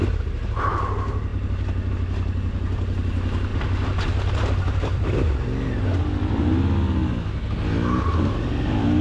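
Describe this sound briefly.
Yamaha Ténéré 700's parallel-twin engine running steadily at low revs on a trail.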